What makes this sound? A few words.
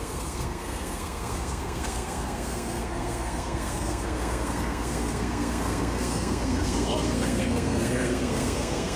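wind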